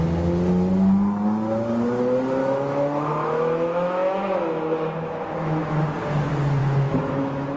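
Ferrari 458 Spider's V8 accelerating away, its note rising steadily for about four and a half seconds, then dropping back and pulling on at a lower pitch. The sound cuts off suddenly at the end.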